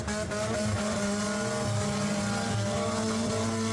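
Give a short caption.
Several banger racing car engines revving hard, their pitch repeatedly rising and falling, with tyre squeal from wheelspin.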